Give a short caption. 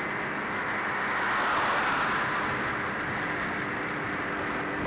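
Motor vehicle engine running under steady wind and road rush as the vehicle travels along a road.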